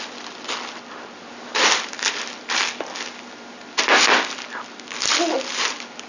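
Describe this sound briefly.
Plastic bubble wrap crinkling as a toddler presses and crawls on it with hands and feet, with a few sharp cracks.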